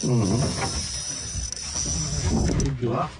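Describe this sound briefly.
Low-profile jigging reel being cranked in short strokes.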